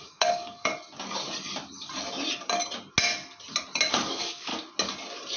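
Metal spoon scraping and clinking against the inside of a pressure cooker, stirring a thick masala in irregular strokes, with one sharp clink about three seconds in.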